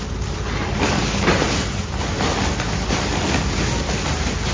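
Plastic bags rustling and crinkling as they are handled, with a few sharper crinkles between about one and two seconds in.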